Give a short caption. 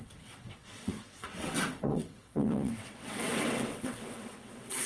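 Cordless drill driving screws into OSB sheathing: repeated short runs of the motor.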